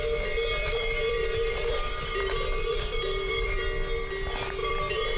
Tolmin, Slovenia - Cows with bells passing.
A shepherd chases cows to a nearby meadow. Lom Uši pro, MixPre II
Slovenija, June 2022